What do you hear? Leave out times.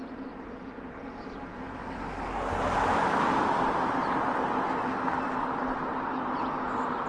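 Double-deck regional trains rumbling across a railway bridge, blended with steady road traffic.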